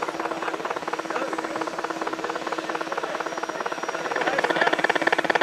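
A radio-controlled model watercraft's motor running with a fast, even pulsing beat, getting louder about four and a half seconds in as it comes closer or opens up.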